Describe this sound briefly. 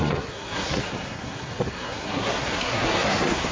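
Bow wave rushing and splashing along the hull of a Barbican 33 sailing yacht beating to windward, with wind buffeting the microphone in gusts.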